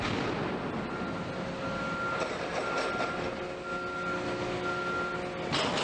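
Heavy container-port machinery running: a steady rumble and noise with a faint whine that comes and goes. A short, louder burst of noise about five and a half seconds in.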